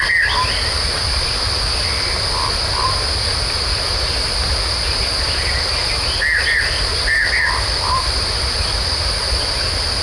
TaoMi, Nantou County 台灣 - Bird calls
Bird calls, Cicadas sound